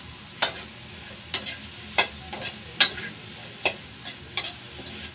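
A utensil scrapes and clinks against a metal wok while stirring shrimp as they fry, about seven irregular scrapes. Under them runs a steady low sizzle.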